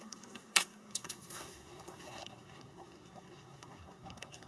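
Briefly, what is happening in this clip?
Socket ratchet clicking in short runs while the bolts holding a manifold tuning valve are loosened, mixed with small taps of tools on metal and plastic.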